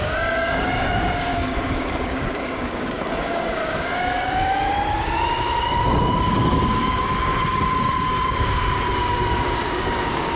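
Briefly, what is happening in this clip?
Ecomobl M24 Pro electric skateboard's motors whining under way.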